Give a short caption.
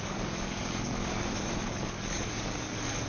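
Harley-Davidson Shovelhead V-twin engine running steadily at cruising speed, heard from the rider's helmet, with wind rushing over the microphone.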